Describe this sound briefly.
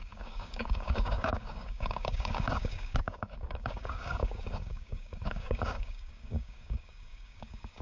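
River water splashing and gurgling against a plastic sit-on-top kayak in swift current, with irregular knocks and scrapes as the boat and paddle bump about.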